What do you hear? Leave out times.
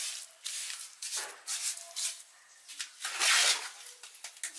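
Irregular hand-worked scraping and rubbing strokes on a hard surface, one after another at uneven intervals, with a few louder strokes standing out.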